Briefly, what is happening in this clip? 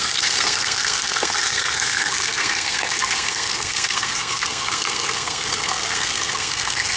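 Backyard pond waterfall: water spilling over the rocks and splashing into the pond in a steady trickle.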